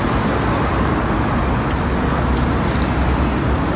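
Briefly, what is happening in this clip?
Steady rumble of road traffic, with no distinct single event.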